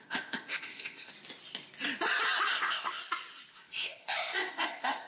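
A man and a woman laughing hard in broken bursts, loudest about halfway through.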